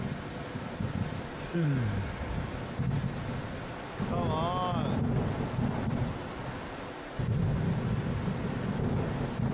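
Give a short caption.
Heavy rain hissing steadily with rolling thunder rumbling again and again through it.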